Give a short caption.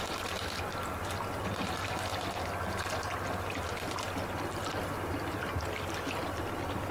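Eurasian coot bathing, splashing water with quick flicks of its wings and body. The splashes come in fast runs of small spatters.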